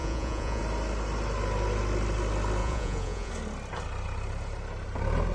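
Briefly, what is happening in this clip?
JCB 3DX backhoe loader's diesel engine running as the machine works the front loader bucket through soil.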